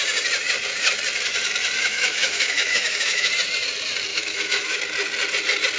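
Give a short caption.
Electric motor and gearbox of a Tamiya CR-01 radio-controlled crawler truck whining as it drives, the pitch rising and falling with the throttle.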